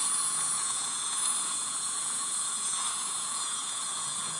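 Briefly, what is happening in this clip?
SweFlex saliva ejector drawing suction in a patient's mouth.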